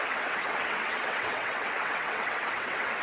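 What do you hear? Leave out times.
Audience applauding.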